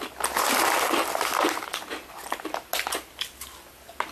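Crinkling rustle of a Jack 'n Jill Chippy corn-chip bag as it is handled and chips are taken out, followed by a few scattered sharp crunches.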